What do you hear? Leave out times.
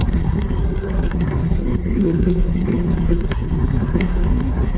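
Mountain bike riding fast down a gravel dirt trail: a steady rumble of tyres and wind on the bike-mounted camera, with frequent clicks and rattles of the bike over stones.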